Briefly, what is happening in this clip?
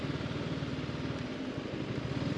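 Yamaha R15 V4's single-cylinder engine running at low revs in slow, stop-and-go traffic, its steady firing pulses close to the microphone.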